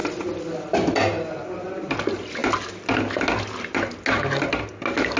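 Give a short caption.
A spatula stirring rice, peas and water in an aluminium pressure cooker, scraping and knocking irregularly against the pot's sides and bottom.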